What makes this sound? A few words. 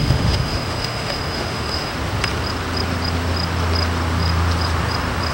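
cricket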